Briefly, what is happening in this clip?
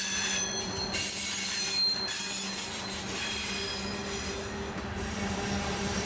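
Loaded coal hopper cars of a freight train rolling past on the rails.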